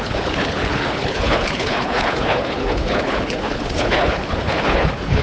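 Advancing basalt lava flow front crackling, with many small sharp cracks over a steady noise. Wind buffets the microphone.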